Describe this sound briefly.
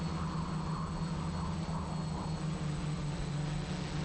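An engine running steadily at a constant pitch.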